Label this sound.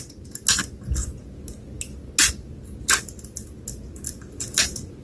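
lock pick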